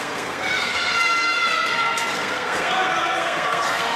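High-pitched shouts and calls from players and spectators during a youth ice hockey game, over the arena's steady hubbub. One long high call is held for about a second and a half, starting just under a second in, and lower calls follow near the end.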